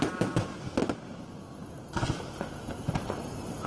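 Aerial fireworks shells bursting in a string of sharp bangs: a quick cluster of about five in the first second, a pair about two seconds in, then single bangs near three seconds and at the end.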